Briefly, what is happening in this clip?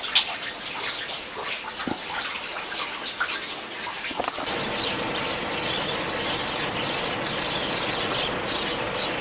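Outdoor ambience with small birds chirping.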